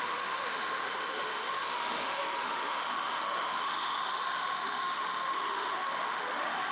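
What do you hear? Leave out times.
Radio-controlled model truck running with a steady, even engine-like hum as it manoeuvres with a flatbed semi-trailer.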